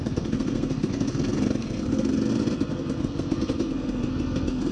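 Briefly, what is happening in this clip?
Dirt bike engine running under load, revving up and down through the gears.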